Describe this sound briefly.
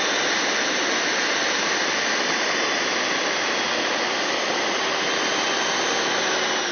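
Corded electric chainsaw spinning up and cutting through wooden stakes in two runs, a high steady motor whine each time.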